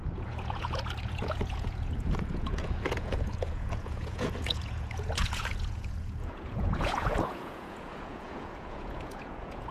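An engine's steady low hum that stops about six seconds in, over splashing water and wind noise, with a louder rush of noise just before the hum ends.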